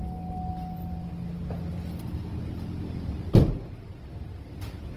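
A steady low hum, then a car door shut with one solid thud about three and a half seconds in.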